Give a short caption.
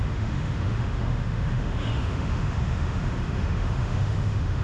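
Steady rumble of road traffic and vehicle engines.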